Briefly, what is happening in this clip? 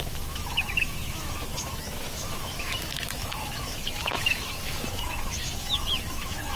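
Outdoor ambience of many birds chirping and calling in short repeated notes, with a few sharp clicks.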